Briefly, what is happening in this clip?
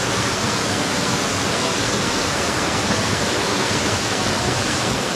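Steady rush of a stream cascading over bare rock.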